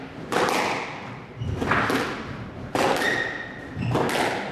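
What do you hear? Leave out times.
Squash rally.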